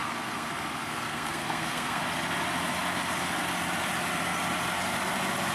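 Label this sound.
tractor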